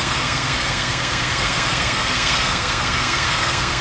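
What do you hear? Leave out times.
Gleaner combine harvesting soybeans: engine and threshing machinery running at a steady, even drone.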